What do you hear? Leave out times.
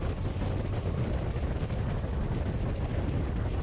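Steady wind rushing over the microphone of a trike cruising at highway speed, mixed with engine and road noise.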